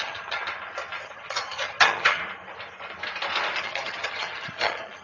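Metal bar gate being unlocked and pulled open: its bolt and lock rattle and clank in quick irregular clicks and scrapes, with one sharp clank about two seconds in.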